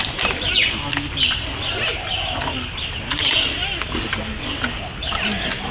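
Giant panda chewing bamboo, with a few sharp crunches and snaps of the stalks, while birds chirp in the background.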